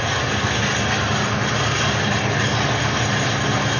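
Belt-driven grinding machine running steadily: its electric motor hums and the belt and shaft turn the grinding disc.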